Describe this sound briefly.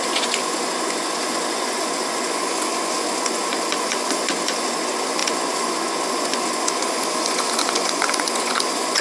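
Kimchi, pork and green onion stir-frying in a nonstick pan: a steady sizzle throughout.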